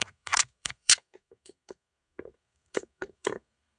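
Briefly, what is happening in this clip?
Irregular plastic clicks, knocks and cracks in scattered clusters, from hands handling the opened indoor unit of a wall-mounted room air conditioner and its plastic parts during a swing-motor replacement.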